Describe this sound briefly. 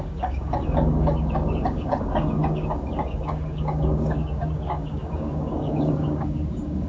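Mother hen clucking steadily to her chicks.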